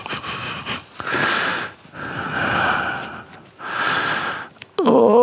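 A person breathing close to the microphone: three slow, heavy breaths, each lasting about a second, followed near the end by a short, louder sound from the voice.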